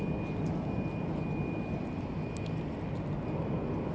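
Steady low engine rumble with a thin, steady high whine above it.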